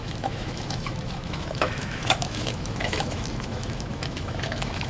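Dog mouthing and chewing a raw whole chicken: irregular wet smacking, licking and tearing sounds with scattered sharp clicks.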